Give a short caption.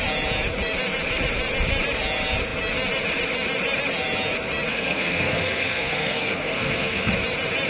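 60 W fiber laser marking machine deep-marking stainless steel: a steady buzzing hiss as the beam ablates the metal.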